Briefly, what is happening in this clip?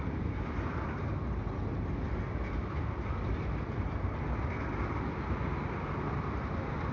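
Freight train of covered hopper cars rolling past at trackside: a steady noise of steel wheels running on the rails.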